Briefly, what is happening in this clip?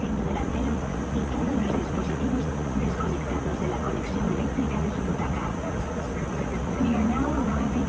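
Steady cabin noise of an Airbus A321 airliner in flight, with indistinct passengers' voices murmuring over it.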